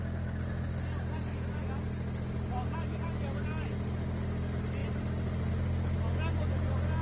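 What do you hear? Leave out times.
Mitsubishi four-cylinder engine of a 500-litre self-propelled air-blast orchard sprayer running steadily while the blower fan pushes out spray mist.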